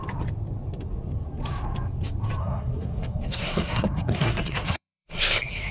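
Scattered clicks and scrapes of hands and tools working on bolts under a car, over a steady low hum. The scraping grows louder about four seconds in, and the sound cuts out for a moment about five seconds in.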